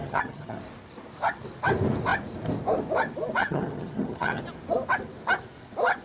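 A dog barking repeatedly, about a dozen short, sharp barks, in a tense standoff with an unfamiliar dog.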